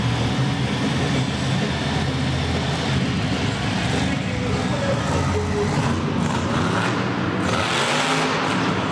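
Monster truck engines running loudly with a steady low rumble, one revving. A broad rush of crowd noise swells near the end.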